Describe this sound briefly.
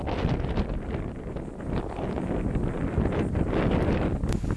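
Ocean surf washing onto a flat beach.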